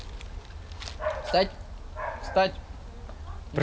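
A dog whining in short, high, falling cries, three of them a little over a second apart.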